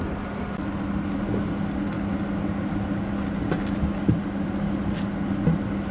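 Steady hum of a running kitchen appliance over the noise of a boiling pot, with a few light taps of a wooden spoon against the steel pot in the second half as the malunggay leaves are stirred.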